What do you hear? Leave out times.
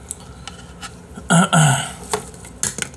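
Chopsticks clicking against the dishes a few times during a meal.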